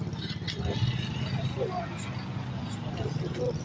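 Several people talking indistinctly over a steady low hum.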